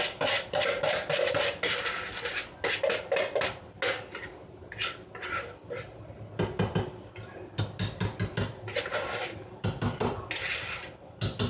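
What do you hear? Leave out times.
Brownie batter being scraped out of a ceramic mixing bowl into a glass baking dish: a run of quick scrapes and clinks against the bowl, coming in bursts with short pauses between them.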